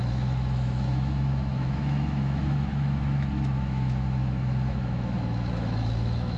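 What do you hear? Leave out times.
Farm tractor engine running steadily while the tractor is driven, heard close up from the driver's seat.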